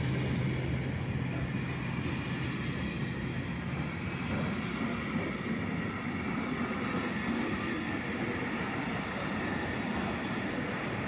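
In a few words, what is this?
train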